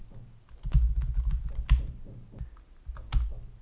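Typing on a computer keyboard: irregular keystrokes with short pauses between runs, and a louder key press a little after three seconds in.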